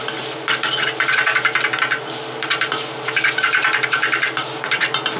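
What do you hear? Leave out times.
Metal spatula scraping and clinking against a metal wok as glass noodles are stir-fried with sauce, in quick runs of strokes with short pauses between them.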